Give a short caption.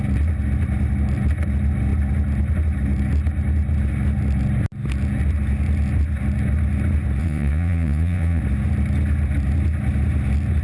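Boat underway at cruising speed: a 250 hp Evinrude outboard motor running steadily, with wind and water noise from the aluminium Anytec 750 SPD hull crossing choppy water.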